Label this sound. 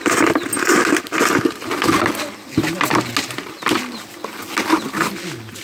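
plastic bottle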